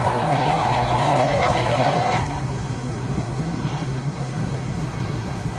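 Small electric citrus juicer's motor running steadily as an orange half is pressed onto its reamer cone, then stopping suddenly about two and a half seconds in.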